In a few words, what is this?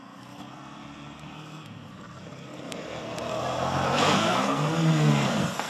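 ATV engine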